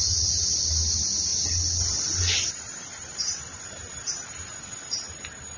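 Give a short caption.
Tropical forest insects droning steadily at a high pitch.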